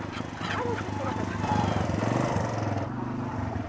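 Dogs barking and yipping in greeting as a small motorcycle rides up, its engine running steadily underneath; the loudest sound is a short, sharp bark just after the start.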